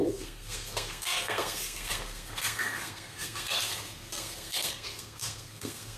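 Hands giving a buccal facial massage: faint, irregular clicks and smacks of fingers working the cheek skin and mouth, about two a second.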